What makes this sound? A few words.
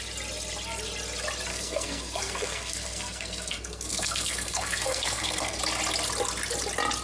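water tap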